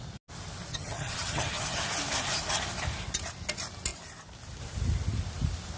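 Mushroom masala curry sizzling in a black iron kadai while a metal spatula stirs it, with a few sharp clicks of the spatula against the pan about three to four seconds in. A low rumble follows near the end.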